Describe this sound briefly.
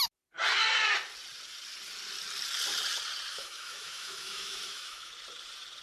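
Chinchilla squeaking in a rapid series of short calls.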